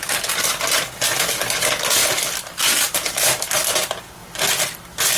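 Crackling and rustling of the backing sheet from clear laminating paper being handled, a dense run of small crackles that drops off briefly about four seconds in.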